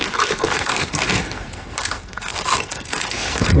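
Plastic packaging film crinkling and rustling irregularly as the RC truck and its body are handled, with a few small clicks.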